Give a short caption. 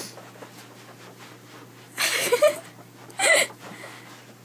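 A person's voice: two short, breathy vocal outbursts.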